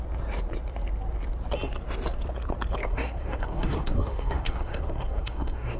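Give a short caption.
Close-miked eating: biting and chewing, with many sharp, irregular clicks throughout and a steady low hum underneath.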